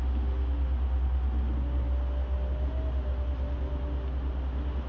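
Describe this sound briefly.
Steady low city rumble with a deep, constant hum underneath and a few faint steady tones above it; no single event stands out.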